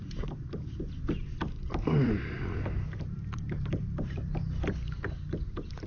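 Plastic sit-on-top kayak on the water: small irregular knocks and splashes of water against the hull over a low steady rumble, with one brief falling whir about two seconds in.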